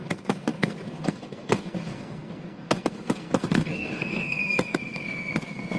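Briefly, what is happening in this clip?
Fireworks display: a rapid, irregular series of sharp bangs and crackles from aerial shells bursting, over a steady low rumble.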